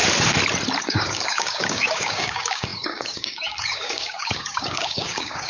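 Water splashing and trickling, with irregular small splashes and drips, a little louder in the first second.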